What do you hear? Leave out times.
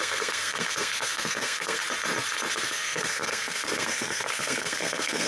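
Charcoal burning in molten potassium nitrate in a steel bowl, giving a steady sizzling hiss. After about half, it turns into a busier crackle with many sharp snaps.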